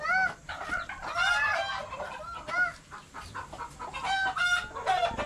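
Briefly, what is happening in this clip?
Chickens clucking: many short calls from several birds, overlapping and continuing throughout.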